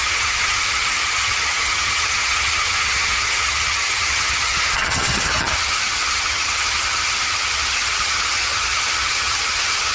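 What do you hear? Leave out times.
Waterfall cascading down a rock gorge close by: a steady rushing hiss of falling water.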